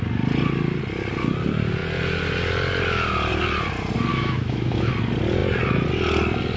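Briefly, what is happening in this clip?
Dirt bike engines running and revving up and down as the bikes ride through a shallow river, with water splashing from the wheels.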